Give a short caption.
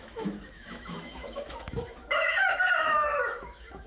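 Roosters crowing again and again, about five loud crows, with quieter clucking calls between them.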